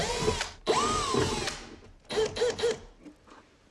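Cordless drill/driver backing out the screws that hold a door speaker. The motor whines up and winds down twice in the first two seconds, then gives three short bursts on the trigger about two and a half seconds in.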